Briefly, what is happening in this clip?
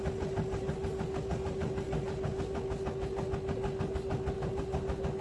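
Treadmill running under a person's footfalls on the belt.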